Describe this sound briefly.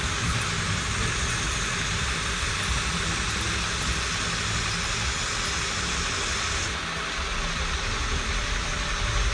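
Electric motors of a Lego gantry crane running as the crane travels slowly along its track: a steady mechanical whir.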